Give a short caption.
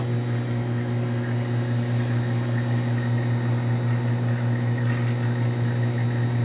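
Microwave oven running with a steady low hum while it heats a mug of coffee.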